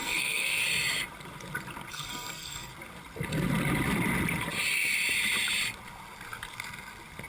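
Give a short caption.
Scuba diver breathing underwater through a regulator: a hiss of inhaled air.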